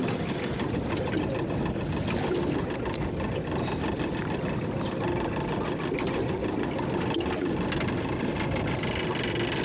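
Small outboard motor running steadily as an aluminium dinghy trolls along, mixed with water noise.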